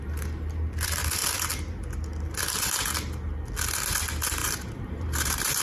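A 3x3 plastic speed cube being turned by hand through an algorithm's sequence of face and slice moves. It makes four quick bursts of clicking and clacking, each a short run of turns.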